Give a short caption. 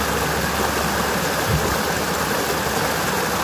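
Forest brook rushing steadily as cold water tumbles downhill.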